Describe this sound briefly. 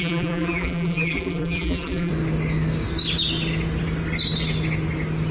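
Birds chirping and singing, many short quick calls overlapping throughout, over a low steady hum.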